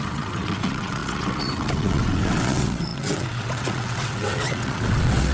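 Kubota DC-105X combine harvester's diesel engine running, revving up about two seconds in and again near the end.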